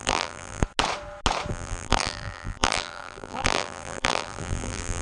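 CZ75 Shadow pistol shots, about eight in a string at roughly half-second to one-second intervals, each sharp crack followed by a faint ringing tail.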